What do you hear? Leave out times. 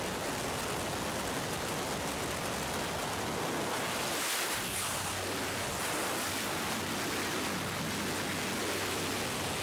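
Loud wind rushing over the camera's microphone in a skydive. It starts in the slipstream at the jump plane's open door.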